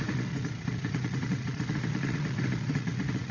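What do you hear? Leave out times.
Honda Supra motorcycle's single-cylinder four-stroke engine, fitted with Honda Sonic 150 valves, running.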